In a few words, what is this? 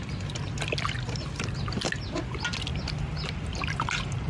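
washing vegetables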